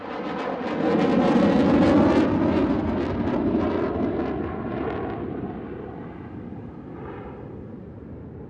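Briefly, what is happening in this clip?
RAF Eurofighter Typhoon's twin EJ200 jet engines with afterburner lit, a crackling jet noise that dips.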